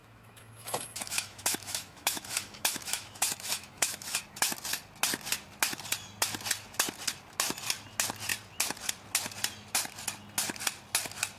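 Pogo stick bouncing on an asphalt road: a steady run of sharp clacks, about three or four a second, starting about half a second in.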